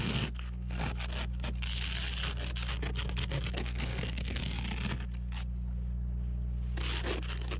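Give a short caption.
Plastic ice scraper scraping ice and crusted snow off a car's side window in quick repeated strokes.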